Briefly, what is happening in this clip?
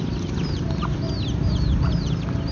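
Chickens clucking, over a steady low rumble.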